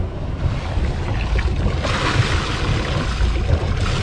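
Nanni marine diesel inboard engine of a sailboat running at idle just after starting, a low uneven rumble. A rushing, splashy noise swells in the middle. The engine is starting and running well now that its cracked return fuel line has been fixed.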